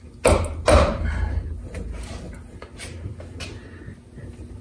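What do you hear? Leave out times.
Nylon gear being worked onto the power feed shaft against its metal housing: light handling clicks and scrapes.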